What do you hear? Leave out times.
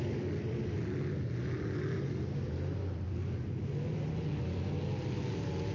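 Loud demolition derby car engines, a steady low drone with engines repeatedly revving up and down over it.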